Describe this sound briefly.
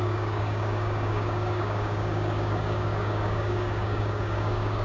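Archdale 20-inch horizontal milling machine running under power on a test run of its just-rebuilt gearbox, freshly filled with ISO 32 hydraulic oil.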